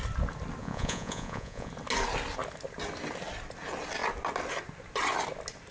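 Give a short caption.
A metal spoon stirring boiling milk-and-jaggery payasam in a steel pot, clinking and scraping against the pot at irregular moments, with the liquid bubbling.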